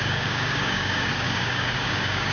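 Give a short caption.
BMW S 1000 RR's 999 cc inline-four engine idling steadily.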